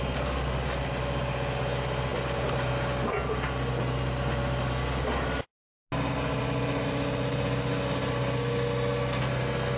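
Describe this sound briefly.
JCB tracked excavator's diesel engine running steadily at a constant pitch.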